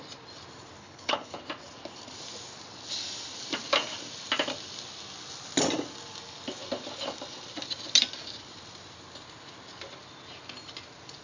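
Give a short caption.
Metal tongs and a spatula clicking and scraping against a charcoal grill grate and cedar grilling planks as meatloaf patties are lifted off the planks onto the grate, a scattering of short knocks over a faint sizzle.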